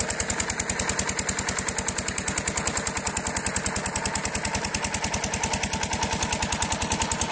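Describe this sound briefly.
Rajkot-type 8 hp single-cylinder diesel engine of an irrigation pumping set running steadily under load as it pumps water, a fast, even beat of firing strokes.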